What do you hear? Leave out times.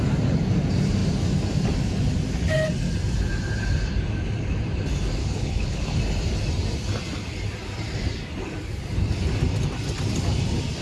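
A tram running along its track, heard from inside the car: a steady, loud low rumble of motors and wheels on rail, easing off briefly a couple of times. A few short, faint high squeaks come and go.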